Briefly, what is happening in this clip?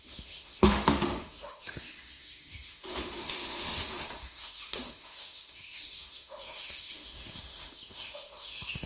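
Chickens clucking and flapping among rustling and knocking noises.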